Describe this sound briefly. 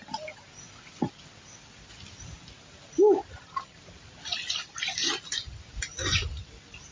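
Pond water dripping and splashing as water-lily stems are pulled up by hand while wading: a few small drips and clicks.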